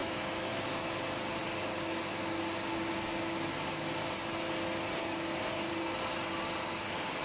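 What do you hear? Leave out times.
Cylindrical grinding machine running on test: a steady motor and spindle hum with a gently pulsing tone as the table traverses.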